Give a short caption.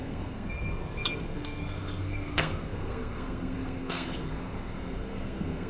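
Knife and fork tapping and clinking against a ceramic plate as a baked cake is cut into and a slice is worked free: a scattering of sharp clinks.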